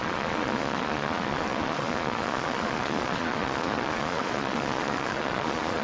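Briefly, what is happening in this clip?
Rainforest stream rushing over a small rocky cascade, a steady, unbroken rush of water.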